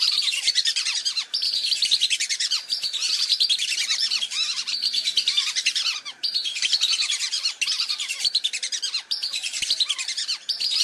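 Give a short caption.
A flock of whistling ducks (belibis) giving dense, overlapping high whistling calls with no let-up, broken by a few brief gaps. It is a lure-call recording used to draw wild whistling ducks in.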